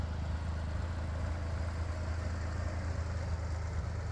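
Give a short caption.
The air-cooled 164 cubic-inch Turbo-Air flat-six of a 1966 Chevrolet Corvair idles steadily.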